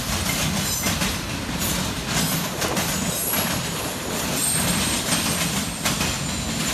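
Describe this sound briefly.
Northbound Norfolk Southern auto rack freight train rolling past close by, its steel wheels clattering steadily over the rail joints and the diamond crossing over a low rumble.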